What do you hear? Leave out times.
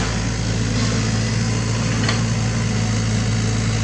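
SANY SY75 mini excavator's diesel engine running at a steady working speed while it digs and moves soil.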